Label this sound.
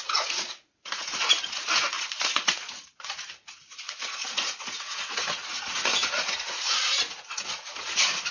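aluminium foil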